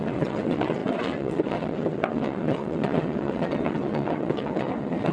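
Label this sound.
steam train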